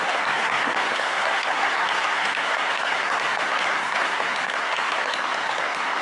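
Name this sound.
applause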